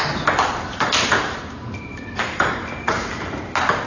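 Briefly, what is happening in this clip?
Table tennis rally drill.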